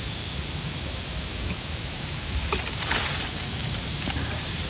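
An insect chirping in short pulses at one high pitch, about four a second, falling silent for about two seconds mid-way and then starting again. A brief rustle about three seconds in.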